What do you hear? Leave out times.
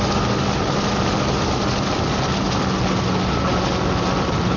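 Motorcycle riding at about 60 mph.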